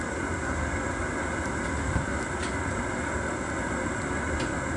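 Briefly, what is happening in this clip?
Steady roar of a propane camp-stove burner running under a pan of simmering soup.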